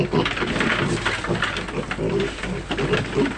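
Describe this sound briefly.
A litter of weaned piglets crowding a trough and eating dry pre-starter feed greedily: continuous chomping and crunching with short grunts.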